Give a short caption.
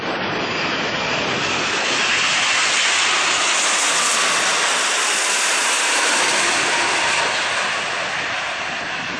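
Jet engines of a twin-engine airliner (a Boeing 787) passing low on final approach.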